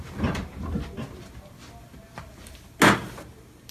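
A single sharp knock about three seconds in, after a second or so of faint soft handling sounds.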